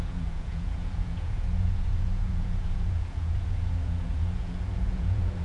all the mornings of the ... - sept 5 2013 thursday 04:46